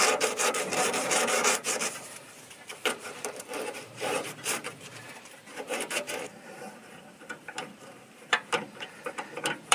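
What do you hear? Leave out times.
A strip of abrasive cloth rubbed rapidly back and forth around a steel power steering line by hand, cleaning the tubing before it is cut and flared. The rubbing comes in three long stretches of fast strokes.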